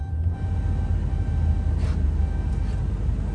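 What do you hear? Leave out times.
Keys click in the ignition of a Chevrolet Silverado 2500HD with the Duramax diesel as it is switched on with the engine off.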